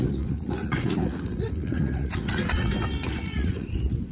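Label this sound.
goat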